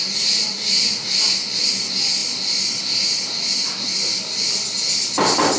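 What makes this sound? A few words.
insects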